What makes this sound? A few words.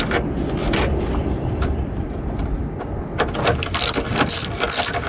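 socket ratchet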